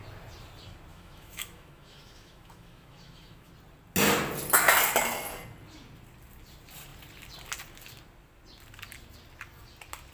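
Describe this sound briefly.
Handling noises while setting up a wire-feed welder: light metallic clicks and taps.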